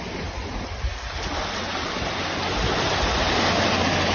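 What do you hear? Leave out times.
Small waves breaking and washing up a sandy beach.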